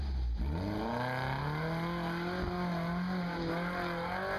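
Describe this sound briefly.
Lifted Toyota pickup's engine revving hard under load as the truck climbs a steep dirt ledge.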